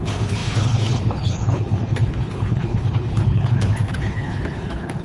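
Typing on a wireless keyboard with round typewriter-style keycaps: a run of quick, separate key clicks as a password is entered, over a steady low hum.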